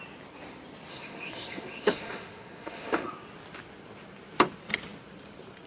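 Four sharp knocks, irregularly spaced over about three seconds, the third the loudest, over a steady outdoor background.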